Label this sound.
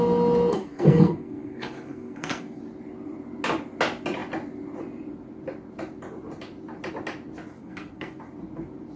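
embroidery machine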